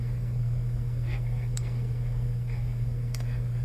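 Steady low hum under two faint computer mouse clicks, about two and three and a half seconds in.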